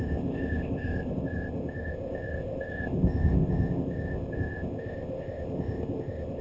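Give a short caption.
Paragliding variometer giving its climb tone, a fast run of high beeps whose pitch drifts slowly down and up, as the glider rises in lift. Heavy wind rushing over the camera microphone is louder throughout.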